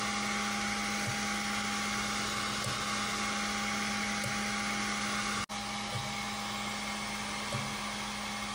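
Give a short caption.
Sculpfun laser engraver running during rotary engraving of a polypropylene pipe.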